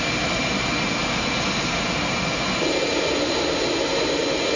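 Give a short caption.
Steady jet turbine noise with a constant high-pitched whine.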